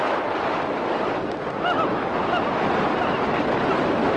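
Wind rushing over the camera microphone during a tandem parachute descent under an open canopy: a loud, steady rush of air.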